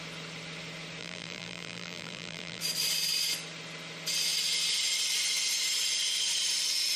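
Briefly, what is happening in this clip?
Belt grinder running with a steady hum while a steel knife blade is pressed to the moving belt.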